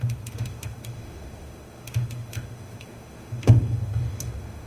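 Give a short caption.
Scattered light clicks of a computer mouse and keyboard, with a few soft low thuds against the desk.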